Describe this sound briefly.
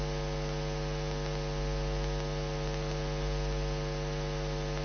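Steady electrical mains hum: a low buzz of several fixed tones over faint hiss.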